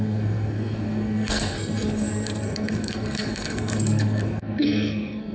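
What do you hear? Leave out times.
Small sharp clicks and clinks of an egg and a glass bowl on a stone counter, over a steady low hum.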